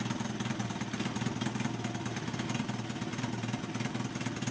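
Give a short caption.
Yamaha 25D two-cylinder two-stroke outboard engine on a test run after a fuel-system clean-out. It runs steadily at low speed.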